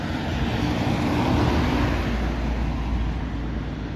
Soundscapes > Urban
The car driving by was recorded In Tampere, Hervanta. The sound file contains a sound of car driving by. I used an Iphone 14 to record this sound. It can be used for sound processing applications and projects for example.